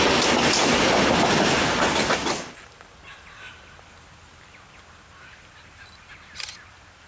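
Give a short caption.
Victorian Railways J class oil-burning steam locomotive J549 and its passenger carriages passing close by, the wheels clicking over the rail joints in a loud, dense rattle.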